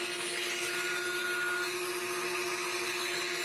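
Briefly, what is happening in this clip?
Table-mounted router with a roundover bit running, a steady high motor whine, while hardwood cot parts are fed past the bit to round over their edges; the cutting hiss rises and falls a little as the wood passes.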